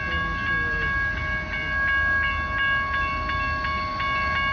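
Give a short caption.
Two diesel locomotives rumbling past at close range while the grade-crossing bells ring steadily.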